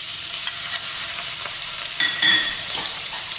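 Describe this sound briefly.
Thinly sliced beef sizzling in hot vegetable oil and chopped garlic in a frying pan.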